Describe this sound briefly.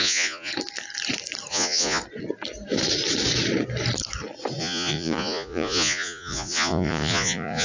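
Close-miked biting and chewing of a crunchy, powdery white substance, with dense crunches and mouth clicks.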